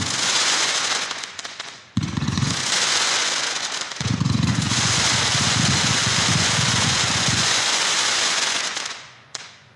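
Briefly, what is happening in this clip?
The Ammo Crate 182-shot consumer fireworks cake firing rapid shots of glittering tails.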